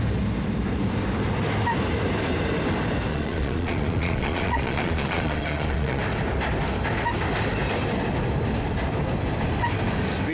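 Double-stack intermodal well cars rolling past close by: a loud, steady rumble and clatter of steel wheels on the rails.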